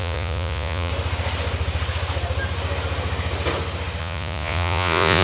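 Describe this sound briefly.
Yamaha NMAX scooter's single-cylinder engine running at a steady idle.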